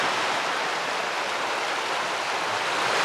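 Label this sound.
waves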